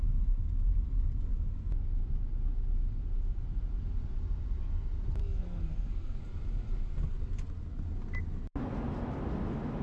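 A vehicle's steady low rumble. About eight and a half seconds in it cuts off abruptly to a different, hissier background noise.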